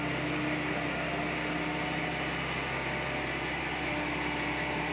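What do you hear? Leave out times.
Walking excavator's diesel engine running steadily. Whining tones come and go over it as the hydraulics work the legs.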